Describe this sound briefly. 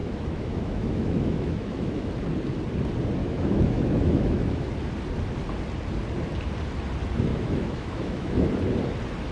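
Steady rain with low rolls of thunder rumbling through it, several times.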